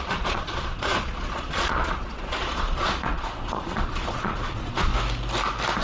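Plastic snack bag crinkling over the fingertips as they press sticky fudge mixture down into a plastic container: an irregular run of crackles and rustles.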